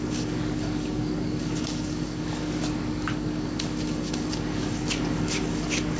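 Gloved hands patting and pressing moist bulgur kibbeh dough into flat pieces: faint soft squishing with scattered light clicks, more frequent in the second half. A steady low hum runs underneath.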